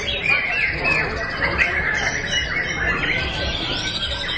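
Many caged songbirds singing at once in a contest, their short chirps and whistled phrases overlapping into a continuous chorus.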